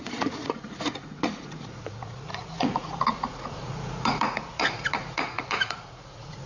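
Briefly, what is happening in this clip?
Small electric food chopper running at full speed, blending garlic, chilies and shallots, with a steady high whine.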